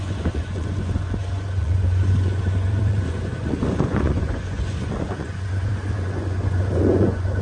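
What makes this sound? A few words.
vehicle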